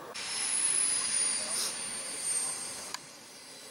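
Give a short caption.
Turbine of a radio-controlled model jet (a 14 kg-thrust Kingtech) running hard as the jet makes fast low passes.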